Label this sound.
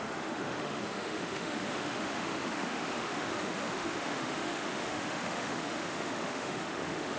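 creek rapids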